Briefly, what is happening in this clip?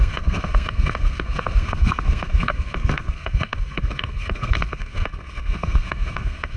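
Continuous jostling and clatter picked up by a camera worn on a husky shepherd mix as it moves over desert gravel: quick, irregular crunches and clicks of paws and harness, over a low rumble of wind and handling on the microphone.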